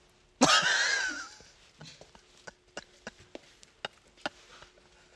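A short breathy noise with a wavering pitch about half a second in, then a run of light, separate clicks and snips: kitchen scissors cutting into food in a silicone mold.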